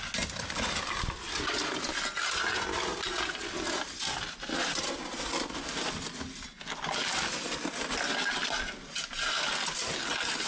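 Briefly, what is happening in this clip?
Steel shovels scraping into stony, gravelly soil, the blades grating and clinking against rocks in an irregular, continuous run of digging strokes.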